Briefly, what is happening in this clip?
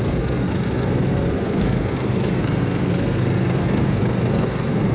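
Motorised snow tow's engine running steadily as it pulls a sled along a snowy road, with the rumble of the ride over the snow.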